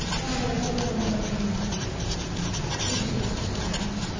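Pen tip writing on paper: faint, continuous scratching of short handwritten strokes as a few words are written out.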